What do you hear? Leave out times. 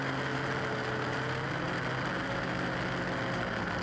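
Snowmobile engine running under way.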